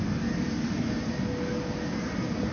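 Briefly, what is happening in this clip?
Boeing 787-9's Rolls-Royce Trent 1000 turbofans running at taxi power as the airliner rolls slowly past.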